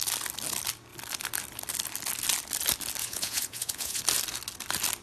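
Thin clear plastic wrapper on a pack of trading-card stickers crinkling and tearing as fingers peel it off, a dense irregular crackle with a brief lull about half a second in.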